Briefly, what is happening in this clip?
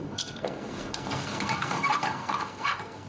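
Slotted wooden spatula stirring and scraping nuts and seeds (cashews, almonds, poppy seeds, chironji) in a stainless steel frying pan, with the ghee frying underneath. Frequent irregular clicks of wood and nuts against the metal.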